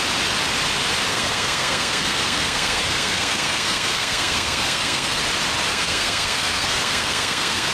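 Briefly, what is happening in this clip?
Waterfall rushing steadily, heard up close at the top of the drop.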